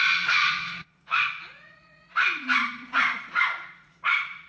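A dog barking: about eight short, sharp, high-pitched barks in quick, irregular succession.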